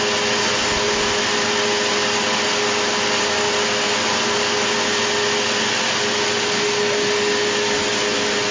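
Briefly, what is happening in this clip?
Circular knitting machines running: a loud, steady mechanical whir and hiss with several steady hum tones.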